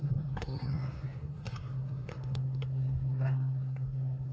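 Scattered light clicks and taps of hands working the plastic kick panel and its retaining tabs under a car's dashboard, over a steady low hum.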